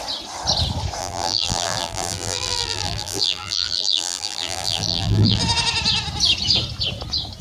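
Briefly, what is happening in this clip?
Goats bleating on and off in short calls, with several short splashing bursts of water poured from a plastic jug.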